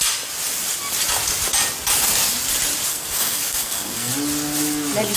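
A Holstein cow that has just calved gives one low moo, about a second long, near the end. A few light knocks come in the first couple of seconds.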